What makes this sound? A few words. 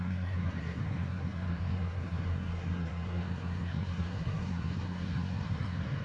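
tractor engine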